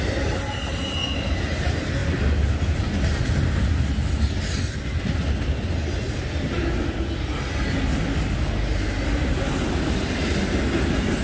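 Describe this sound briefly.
Double-stack intermodal freight train rolling past at close range: a steady rumble of wheels on rail.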